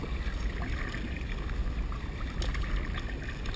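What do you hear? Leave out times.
Kayak paddle strokes dipping into calm water, faint splashing and dripping from the blade, over a low rumble of wind on the microphone.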